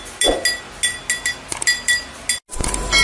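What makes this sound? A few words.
bell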